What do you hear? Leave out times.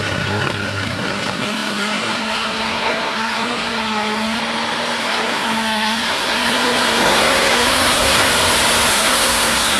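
Pulling tractor's engine running with a fast, throbbing rhythm.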